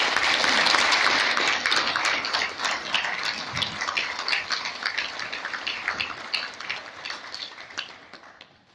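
Audience applauding, many hands clapping at once, loud at first and then thinning out and dying away about eight seconds in.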